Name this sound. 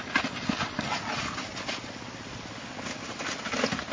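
water splashing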